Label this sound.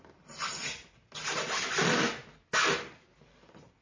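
foam rubbing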